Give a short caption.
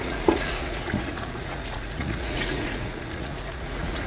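A utensil stirring a thick, wet chicken-and-pearl-barley stew in a pan on the hob: soft liquid slopping with a few light knocks against the pan, over a steady quiet hiss from the pan on the heat.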